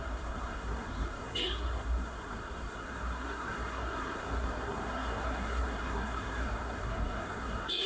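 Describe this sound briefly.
Motorcycle riding at low speed with a steady engine and wind rumble, and three short, identical horn toots.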